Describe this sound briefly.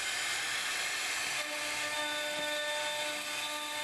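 CNC router spindle running a carving bit through wood: a steady cutting hiss.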